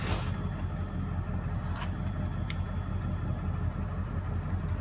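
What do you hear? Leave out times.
Steady low electrical hum of a CNC-converted milling machine standing powered up, with a couple of faint ticks.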